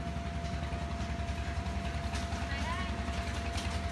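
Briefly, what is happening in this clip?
Electric inflation blower of a bounce house running steadily, a low drone with a thin steady whine over it, heard from inside the inflatable.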